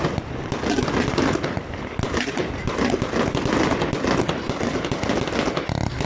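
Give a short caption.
Fireworks going off in a display.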